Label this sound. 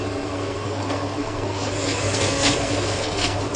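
oysters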